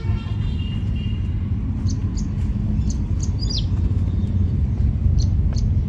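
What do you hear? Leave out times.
Small birds chirping, short high calls and a few quick sweeps scattered through, over a steady low rumble.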